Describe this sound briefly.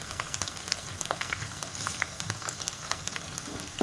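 Chopped garlic sizzling and crackling in hot oil in a kadhai.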